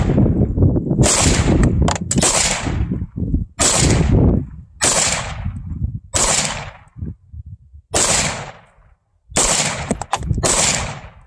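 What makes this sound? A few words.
rifle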